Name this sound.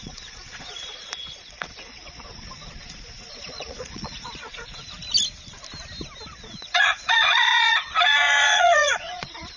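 chicken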